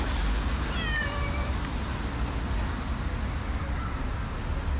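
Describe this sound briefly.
A cat meowing in falling calls.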